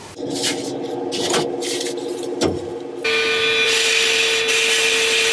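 A few clicks and rubbing handling sounds, then about halfway through a sandblaster cuts in with a steady hiss and a faint steady tone beneath it, blasting the impact driver's knurled bit sleeve.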